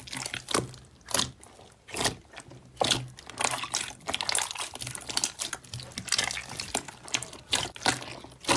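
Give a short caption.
Hands kneading and squeezing a large mass of soft pale-blue slime mixed with foam beads: wet squelches with dense, irregular crackling clicks as the slime stretches and the beads are pressed.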